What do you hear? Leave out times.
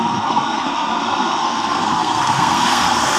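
Electric air blower running steadily, forcing air through a pipe into a homemade charcoal forge: a constant whirring rush of air fanning the glowing coals.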